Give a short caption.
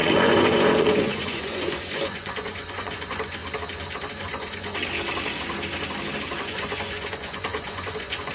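Colchester Student metal lathe running with its four-jaw chuck spinning, with a steady high-pitched whine, taking a light facing cut on the head of a steel bolt.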